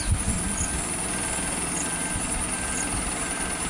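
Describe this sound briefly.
Vehicle engine idling steadily under outdoor background noise.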